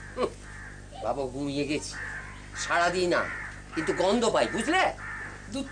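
People talking, with a bird calling in the background.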